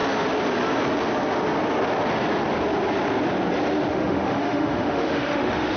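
Pack of dirt-track race trucks racing, several engines running hard together. A steady, loud drone whose pitches slowly rise and fall as the trucks go round.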